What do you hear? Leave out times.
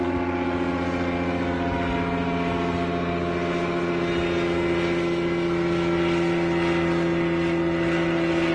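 Paramotor engine and propeller droning steadily overhead.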